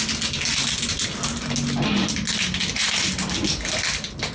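Fingers picking and tugging at the small stapled wrapper of a solid cleansing balm, giving a run of faint crinkling and rustling crackles.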